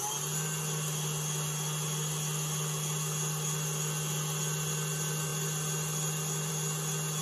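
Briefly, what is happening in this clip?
Stand mixer motor humming faintly as its wire whisk beats coffee cream in a steel bowl.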